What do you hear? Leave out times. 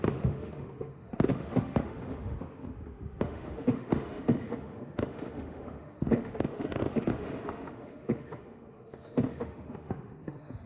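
Fireworks and firecrackers going off in a continuous barrage of sharp bangs and crackle, with many high whistles from whistling rockets that fall in pitch.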